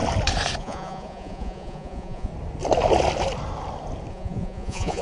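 A hooked largemouth bass thrashing and splashing at the surface beside a kayak, in three short bursts, over a steady low rumble.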